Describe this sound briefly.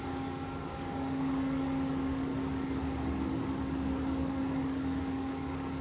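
Autec 260 rollover car wash machine running: a steady machinery hum from the moving gantry and spinning side brushes.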